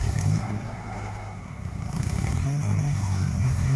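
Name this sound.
car engine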